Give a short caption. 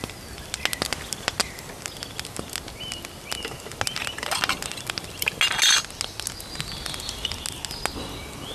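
Small wood fire of split kindling crackling.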